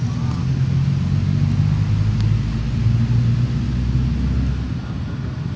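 A motor vehicle engine running, a low steady hum that wavers slightly in pitch, its deepest part dropping away about four and a half seconds in.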